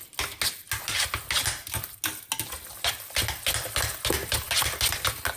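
A spoon stirring ricotta and pesto in a bowl, clicking against the bowl in quick repeated taps, several a second and busier in the second half.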